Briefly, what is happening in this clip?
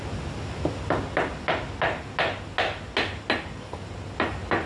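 Brick trowel handle tapping ceramic tiles down into wet mortar.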